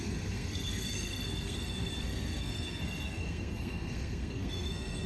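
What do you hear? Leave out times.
Freight train cars rolling past close by: a steady low rumble of steel wheels on rail.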